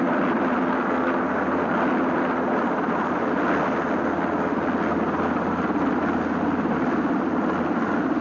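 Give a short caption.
MH-60 Seahawk helicopter running.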